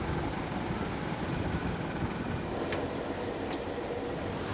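Steady low rumble with a rushing noise over it, heard on the deck of a cargo ship under way at sea: engine and wind.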